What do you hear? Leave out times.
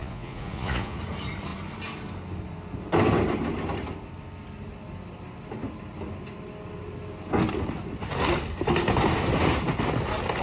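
John Deere tracked excavator running steadily while its bucket tears into a wood-frame house, with crashing and splintering of timber and falling debris.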